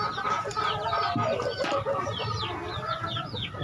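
Birds chirping continuously with chickens clucking in the background. Two sharp clicks, one at the start and one about two seconds later, from a screwdriver working a small metal trigger part and spring.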